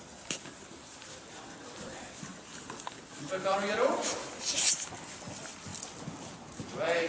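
A horse's hoofbeats on the sand footing of an indoor arena, with a few faint knocks, and a person's voice about three seconds in.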